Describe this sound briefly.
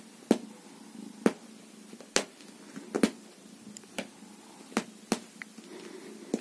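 A cat's claws catching in sofa upholstery fabric and snapping free as it flexes its outstretched front paws, sharpening its claws.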